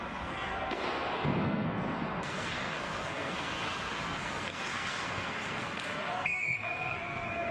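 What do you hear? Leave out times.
Ice hockey game heard from a skating referee's helmet.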